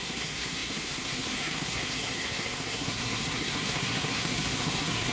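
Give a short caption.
Vertical band sawmill running steadily: a continuous machine hum with a fast flutter, the blade turning while a log is fed up to it.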